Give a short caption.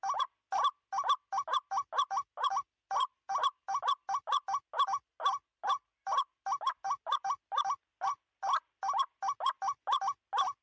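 White-breasted waterhen calling.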